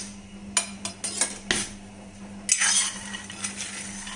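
A spatula stirring raw peanuts that are being dry-roasted in a metal kadai: clinks and knocks of the spatula on the pan and the nuts rattling and scraping, over a steady low hum.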